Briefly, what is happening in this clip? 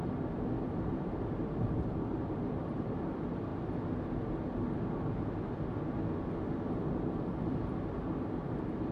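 Steady road noise inside a car cruising on a motorway at about 60 mph: a constant low tyre rumble with a faint engine hum.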